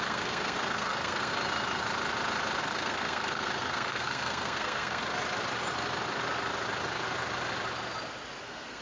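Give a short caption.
A motor vehicle running close by.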